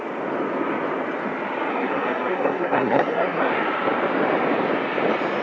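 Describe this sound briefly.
Jet engines of an Airbus A330 twin-engine airliner on final approach with its landing gear down, passing low overhead.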